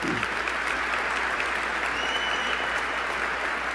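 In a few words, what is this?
applause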